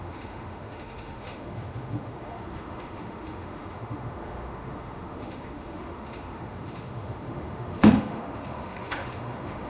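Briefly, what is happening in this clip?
Metal palette knife working paint on a paper-plate palette.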